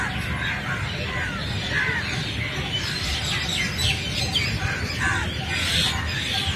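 Birds chirping: many short, overlapping calls and quick up-and-down whistled notes, over a low steady background noise.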